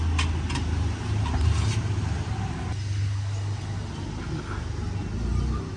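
Low, steady rumble of a motor vehicle's engine running nearby, with a few light clicks.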